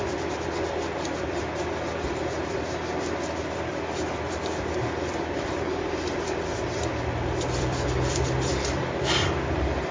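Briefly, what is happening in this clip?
Alloy wheel being sanded by hand, an abrasive rubbed steadily back and forth over the painted spokes and rim to scuff the paint before refinishing.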